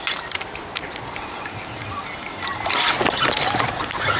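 Water sounds around a kayak on a calm lake: scattered small clicks and knocks, with a couple of brief splashy sloshes, the largest about three seconds in.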